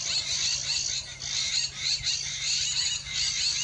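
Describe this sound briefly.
A dense, steady, high-pitched chorus of calling animals, pulsing rapidly throughout.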